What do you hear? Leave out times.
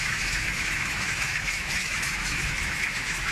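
Heavy thunderstorm rain pouring down in a steady, dense hiss.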